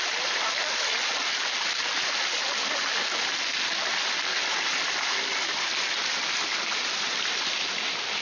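Steady hiss of falling or running water, easing a little near the end.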